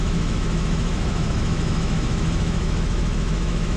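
Helicopter in flight, heard on board: a loud, steady drone of rotor and turbine with a low hum that does not change.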